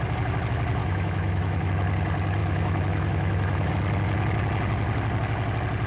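An Avenger's radial aircraft engine running steadily at idle: a low, even drone that grows slightly stronger about a second in.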